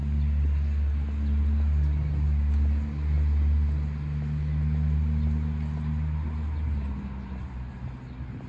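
A low, steady motor-vehicle engine rumble with a hum, loud for about seven seconds, then fading away.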